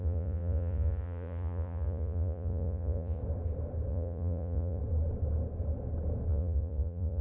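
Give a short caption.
Steady wind noise on a GoPro's microphone while cycling, over road and tyre noise.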